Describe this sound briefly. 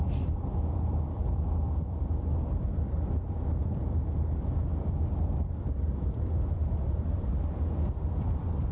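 Steady road and wind noise of a car driving, heard from inside the cabin, with a deep low drone underneath.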